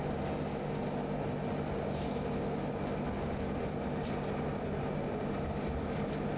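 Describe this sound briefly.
Electric tram running along street rails, heard from inside the passenger cabin: a steady rumble with a constant low motor hum.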